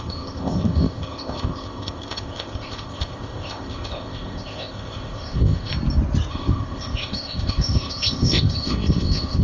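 Wind chimes ringing, with clear sustained tones sounding now and then at several pitches. Under them is a low rumbling noise that grows louder about halfway through.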